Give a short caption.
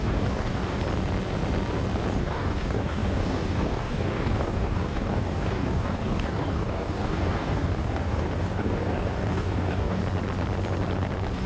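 DJI Phantom 2 quadcopter's motors and propellers buzzing steadily while it hovers, heard close up from the camera it carries, with some wind noise on the microphone.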